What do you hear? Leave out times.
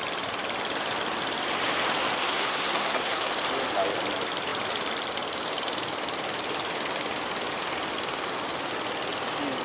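Fishing boats' engines running under a steady wash of sea and wind noise.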